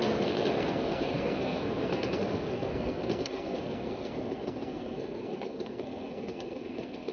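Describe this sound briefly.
Dirt bike engine running as the bike is ridden along a trail, heard from the rider's helmet camera.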